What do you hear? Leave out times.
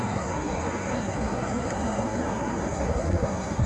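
Steady rumble of a Boeing 767-300ER's jet engines at a distance.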